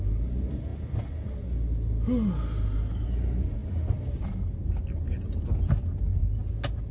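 Steady low rumble of a car's engine and road noise heard inside the cabin, with a few faint clicks.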